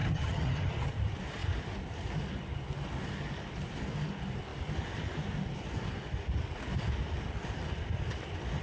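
Wind buffeting the microphone of a camera moving along at skating pace: an uneven low rumble that comes and goes, with a steady hiss above it.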